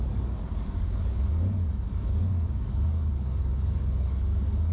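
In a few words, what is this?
truck engine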